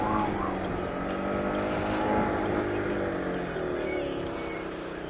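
Motor scooter's small engine running under way, its pitch shifting as the throttle changes.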